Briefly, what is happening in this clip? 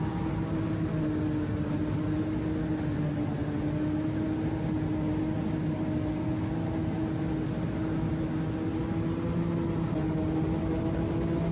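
Claas Jaguar 970 forage harvester running steadily under load as its corn header cuts and feeds standing corn: a loud, even mechanical drone with a steady whine over it.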